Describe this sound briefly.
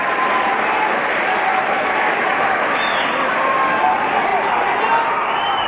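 Arena crowd cheering, shouting and applauding, a steady din of many voices, reacting to a kickboxer knocked down by a high kick.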